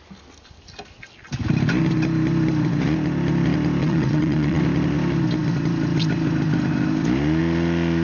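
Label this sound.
snowmobile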